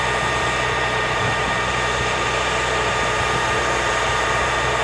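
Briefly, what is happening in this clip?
Armored bridge-launcher vehicle's engine running steadily with a constant high whine, as its launcher lowers the unfolded scissor bridge.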